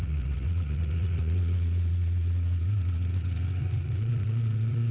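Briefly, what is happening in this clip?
Motorcycle engine heard from on the bike, its note falling slowly as it slows down.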